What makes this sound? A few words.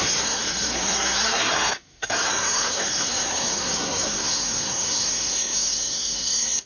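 rushing noise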